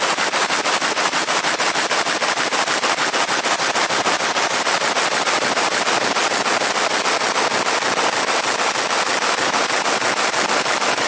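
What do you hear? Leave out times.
Fiber laser engraving a steel Glock 19 slide: a steady, rapid crackling buzz as the pulsed beam ablates the metal.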